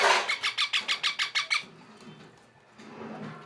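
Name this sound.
parakeet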